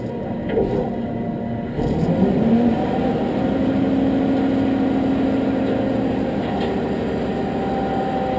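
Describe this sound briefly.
Truck engine idling steadily.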